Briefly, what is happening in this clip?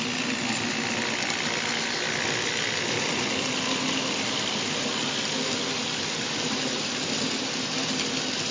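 N-scale model train running along a shelf layout: a steady whir of the locomotive's motor and wheels rolling on the track.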